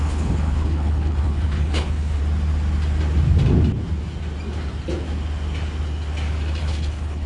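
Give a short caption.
Diesel engine of a medium bus running at low speed with a steady low hum as it creeps over a ferry's steel loading ramp, with scattered clanks.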